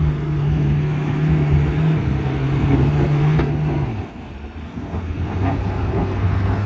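A 4WD's engine running under load on a steep, rutted climb, with a steady note that eases off about three and a half seconds in, then settles back to a lower, steady pitch.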